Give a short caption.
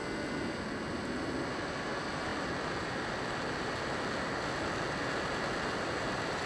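Electric motor and propeller of a Drifter ultralight RC model plane in flight, picked up by the small onboard keychain camera: a steady rush of wind and propeller noise with a faint steady motor whine.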